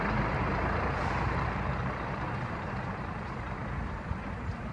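Scania P380 heavy-haul truck's diesel engine running steadily with the rumble of the loaded lowboy trailer, gradually getting quieter. A couple of light clicks come near the end.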